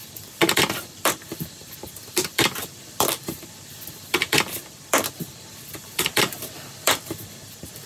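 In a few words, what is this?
die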